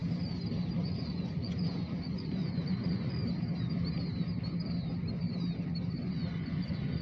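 Freight train's diesel locomotive rumbling low and steady at a distance. Over it, a bird chirps a rapid run of short, high notes, two or three a second, which stops near the end.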